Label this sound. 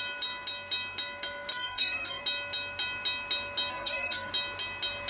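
passing train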